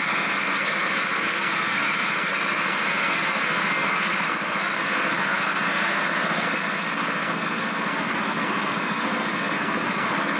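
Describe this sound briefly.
Milling machine spindle running with a small cutter radiusing the edges of a metal switch plate: a steady motor hum under a hissing cutting noise. The hum and level shift a few times as the tool moves around the plate.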